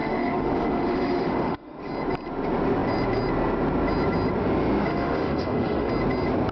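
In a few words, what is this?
vehicle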